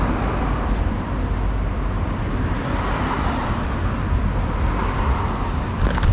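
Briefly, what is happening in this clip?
Steady low rumble of wind buffeting an action camera's microphone outdoors, swelling and easing a little.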